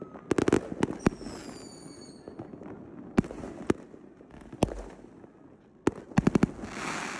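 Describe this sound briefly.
Fireworks display: aerial shells bursting in irregular bangs, sometimes in quick strings, with longer crackling hisses after some bursts.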